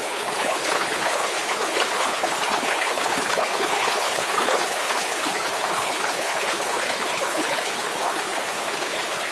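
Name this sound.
river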